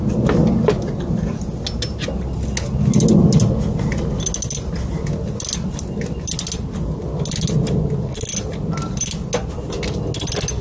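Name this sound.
ratchet wrench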